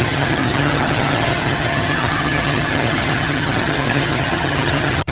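Steady room noise of a large warehouse store, an even hiss over a low, constant hum like ventilation or refrigeration. It breaks off for an instant near the end.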